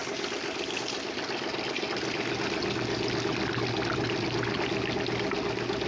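RP-4 gold shaker table running: water washing steadily across the shaking deck and pouring off into the collection buckets, over the steady hum of the table's motor.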